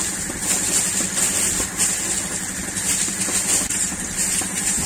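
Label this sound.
borewell pump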